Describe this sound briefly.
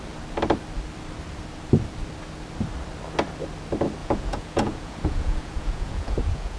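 Scattered faint ticks and light taps, a few at a time, over a low rumble.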